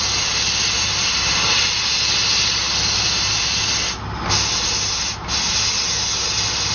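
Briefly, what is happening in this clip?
CO2 laser cutting machine cutting 4 mm wood: a steady hiss over a low hum, the hiss briefly cutting out several times.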